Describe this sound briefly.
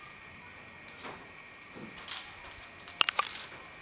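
Footsteps crunching over broken concrete and debris littering the floor of an earthquake-damaged house.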